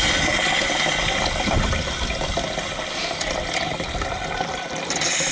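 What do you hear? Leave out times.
Water rushing through the float valve of a Ritchie automatic waterer into its bowl as it fills.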